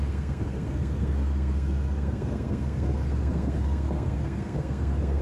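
Fishing boat's engine running steadily under way, a constant low drone mixed with the rush of the churning wake and wind buffeting the microphone.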